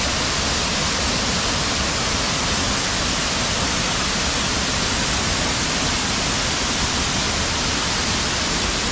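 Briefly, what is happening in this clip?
Waterfall in rainy-season flow: heavy white water pouring over stepped rock cascades in a loud, steady rush.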